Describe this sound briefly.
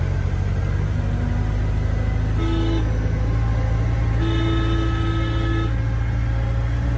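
Vehicle engine running steadily, heard from inside the cabin.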